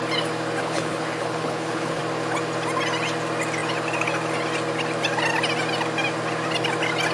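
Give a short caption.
A heavy mobile crane's diesel engine running steadily during a lift, with scattered metallic clicks.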